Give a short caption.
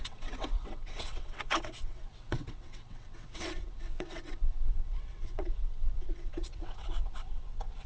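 Metal clicks and scrapes as a diesel air heater's corrugated metal exhaust pipe and its hose clamp are worked loose by hand.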